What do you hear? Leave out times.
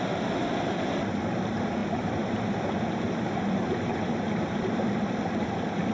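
Beaver River waterfall and cascades rushing over rock: a steady noise of falling water.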